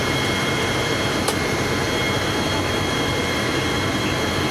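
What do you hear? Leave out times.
CAP 10B's four-cylinder Lycoming engine and propeller running steadily in flight, heard inside the cockpit.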